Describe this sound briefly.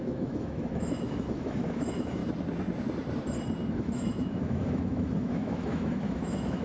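A train passing at a level crossing.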